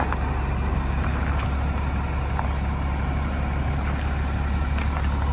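The Jeep Grand Cherokee's engine idling: a steady low rumble with no change in pitch, under a few faint ticks.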